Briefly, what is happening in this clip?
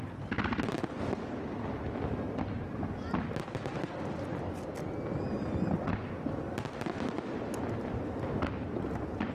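Aerial fireworks shells bursting, a long irregular series of sharp bangs, some coming in quick volleys of several in a row.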